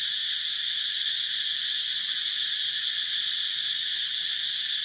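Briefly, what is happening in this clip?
Steady, high-pitched drone of a forest insect chorus that holds at one level without a break.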